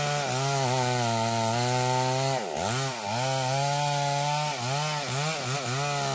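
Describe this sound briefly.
Stihl MS 382 two-stroke chainsaw running at full throttle as its chain cuts into a sengon tree trunk, the engine pitch repeatedly dipping under load and recovering.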